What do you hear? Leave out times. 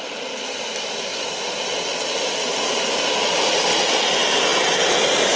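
Engineless downhill gravity kart rolling on asphalt.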